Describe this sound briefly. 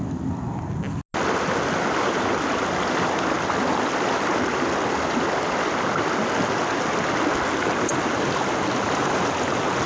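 River riffle water rushing steadily past a canoe in shallow rapids, a constant even rushing hiss.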